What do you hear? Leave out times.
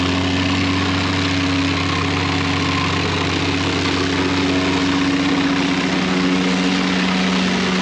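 Mustang gasoline plate compactor running, its engine driving the vibrating plate over loose crushed rock to compact the fill.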